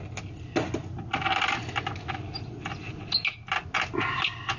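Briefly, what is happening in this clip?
Hammer tapping on metal bolts set through a plywood board: many sharp metallic knocks in quick runs, with short pauses between them.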